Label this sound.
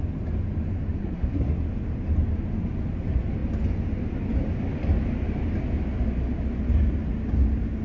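car engine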